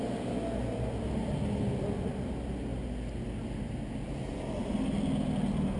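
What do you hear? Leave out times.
Classic Triumph TR open sports car's four-cylinder engine passing close through a bend.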